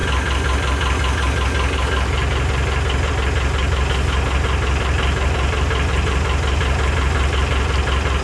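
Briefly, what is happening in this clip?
Narrowboat's inboard engine running steadily at cruising speed, a low, even, fast-pulsing engine note.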